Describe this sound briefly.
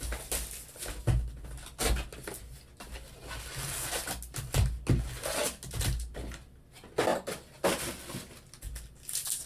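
Shrink wrap torn off a sealed hobby box of baseball cards, the cardboard box opened and its foil card packs handled: irregular crinkling, rustling and tearing crackles.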